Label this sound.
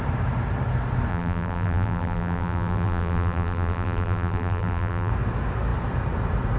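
car interior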